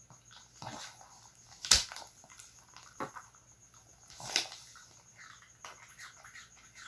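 Shih Tzu x Pekingese dog eating a small round biscuit off a plastic sheet: four short, sharp crunching and crackling sounds, the loudest about one and a half seconds in.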